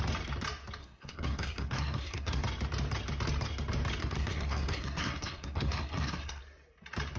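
Speed bag being punched in a fast, steady rattle, the bag drumming against its rebound board. The rhythm breaks off briefly about a second in and again near the end before picking up once more.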